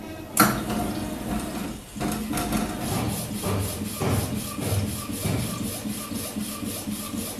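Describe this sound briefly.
Desktop A4 UV flatbed printer printing.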